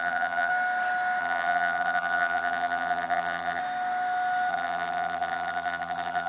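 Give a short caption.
Fire engine's warning signal sounding one steady, high tone as the truck pulls out.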